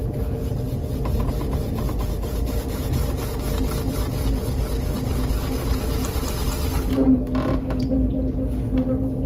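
Electric pottery wheel motor humming steadily while wet clay rubs and squishes under the hands on the spinning wheel, with a brief knock about seven seconds in.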